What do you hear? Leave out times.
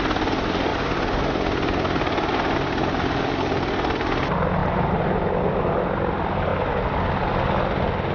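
Several AH-64 Apache attack helicopters flying past low, the steady beating drone of their four-blade main rotors. The sound changes abruptly a few times as the shot cuts between passes.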